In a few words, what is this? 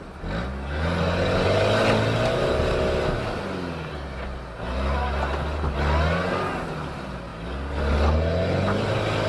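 car engine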